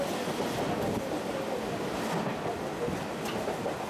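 Mumbai suburban train carriage running at speed, a steady loud rumble and rattle heard from inside the luggage compartment beside an open mesh window.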